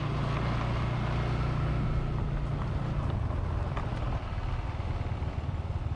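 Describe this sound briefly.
Motorcycle engine running steadily at low road speed, a constant low drone under a steady rush of wind and road noise.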